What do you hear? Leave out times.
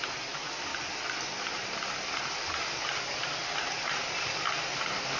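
Pakkavada dough strands deep-frying in hot oil in an iron kadai over a medium flame.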